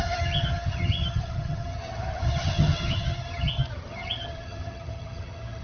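Huajun W606-16 Volcano mini quadcopter hovering, its propellers giving a steady whine that dips briefly about three and a half seconds in. Birds chirp in short runs of three, and gusts of wind buffet the microphone in the first half.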